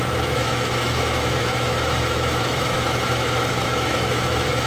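Avro Lancaster's Rolls-Royce Merlin V12 engines running steadily at idle.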